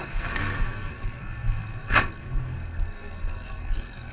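Twin Yamaha outboard motors idling with a low, uneven rumble, mixed with wind buffeting the microphone. A single sharp click comes about two seconds in.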